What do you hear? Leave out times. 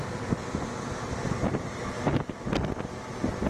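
Wind buffeting the microphone in irregular gusts over the steady hum of the Interislander ferry's engines.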